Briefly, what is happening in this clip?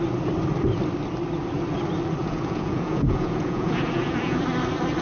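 Honey bees buzzing in a steady low hum, broken by three dull knocks.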